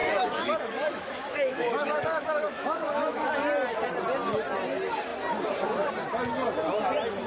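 Several people talking over one another at once, a steady babble of spectators' voices with no single voice standing out.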